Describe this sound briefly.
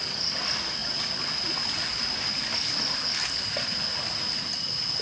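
Water sloshing and splashing as Sumatran elephants are scrubbed and wade in a shallow pond, under a steady high-pitched insect drone.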